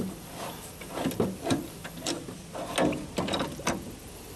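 Scattered light clicks and knocks of hand work on a copper water line and a small tool or fitting clamped on it, with one sharper knock about three seconds in.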